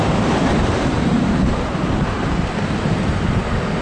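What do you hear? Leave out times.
Wind buffeting the microphone, with the wash of sea waves on the shore underneath.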